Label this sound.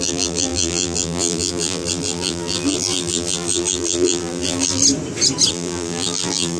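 myna chick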